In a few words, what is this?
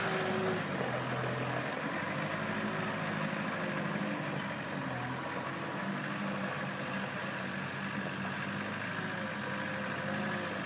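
forklift engine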